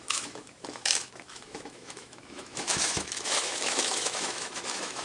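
Paper taco wrappers crinkling as they are handled and unwrapped. There are a few sharp crackles at first, then steady, dense crinkling from about three seconds in.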